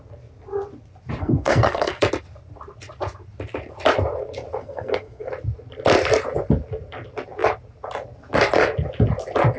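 Kitten batting at a plastic Tower of Tracks ball toy, the balls clattering around its plastic tracks in short bursts, about four times, with small ticks and scuffles between.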